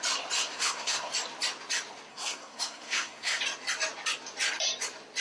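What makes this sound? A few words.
whisk and strainer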